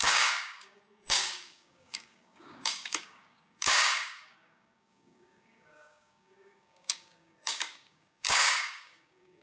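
Experimental Furrer MP19 toggle-action submachine gun being hand-cycled and dry-fired: four loud, sharp metal clacks with short ringing tails, and lighter clicks between them. The fire selector is slid to the rear, and the action appears to be firing automatically.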